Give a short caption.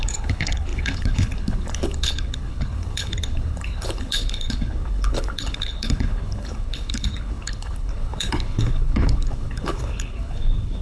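Metal spoons clinking and scraping against small bowls of raita, with scattered sharp clicks of dishes and some chewing.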